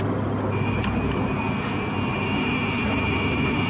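Nikon Coolpix P900's zoom lens motor whining steadily, starting just under a second in, over a steady low rumble. Two sharp clicks come near the start and about a second in.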